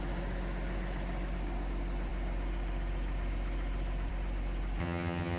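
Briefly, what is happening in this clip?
Case diesel tractor engine idling steadily with the tractor standing still.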